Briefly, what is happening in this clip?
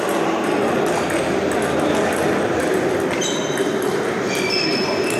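Table tennis rally: the celluloid-type ball struck by paddles and bouncing on the table.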